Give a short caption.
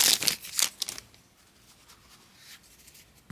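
Crinkling and tearing of trading-card pack wrappers as packs are opened and cards handled.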